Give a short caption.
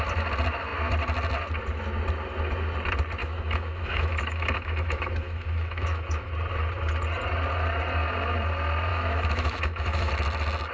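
In-cabin sound of a Talbot Sunbeam rally car with a Vauxhall 2.0-litre four-cylinder engine on a wet stage: engine running hard with heavy road and water-spray noise, rattles and knocks from the shell.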